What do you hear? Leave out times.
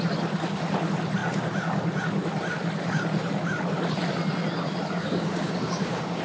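Bass boat's outboard motor running steadily at low speed in gear, pushing the boat up onto its submerged trailer, with the propeller churning water.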